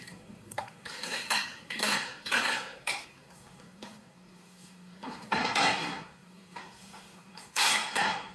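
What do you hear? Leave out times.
Pots, dishes and utensils clinking and knocking on a kitchen counter in irregular bursts.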